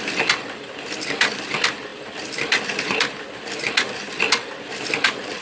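Slot cars racing round a plastic track: small electric motors whirring, with sharp clicks that come in pairs a little more often than once a second as the cars circle the track.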